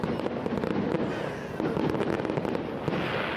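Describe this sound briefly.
Fireworks going off: a dense, rapid crackle of many small pops and bangs.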